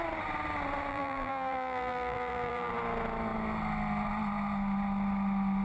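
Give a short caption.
Honda CBR sportbike engine heard from onboard, with wind rushing over the microphone.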